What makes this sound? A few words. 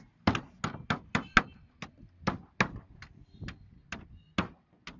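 hammer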